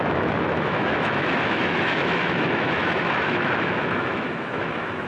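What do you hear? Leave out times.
Demolition of a ruined railway station building.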